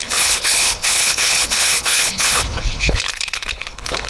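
Dulux aerosol spray-paint can hissing in a run of short bursts as a light coat is sprayed on. A few sharp clicks and a low thump come about three seconds in.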